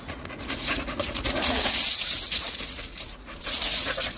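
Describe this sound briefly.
A dog playing with a piece of brick on loose gravel. It breathes hard in repeated hissy bursts, and the brick and stones scrape and click under its paws and mouth.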